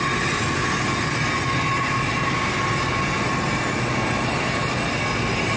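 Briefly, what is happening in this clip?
Pro-Cut on-car brake lathe running, spinning a Ford F-250's front brake rotor while its cutting head resurfaces the disc. A steady whine over an even hiss holds unchanged throughout.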